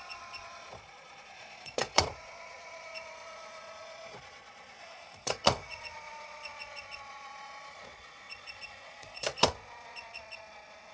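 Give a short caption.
Small DC motor and gearing inside a Doraemon pop-up toy running slowly on about half a volt from a bench power supply.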